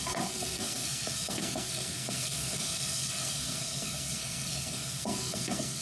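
Chopped onion, garlic, green chilli and tomato sizzling in hot oil in a nonstick pan while a wooden spatula stirs them, with a few light taps of the spatula against the pan. The tomato is frying down after the onions were sautéed.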